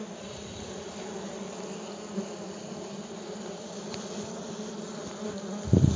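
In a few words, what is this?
honeybees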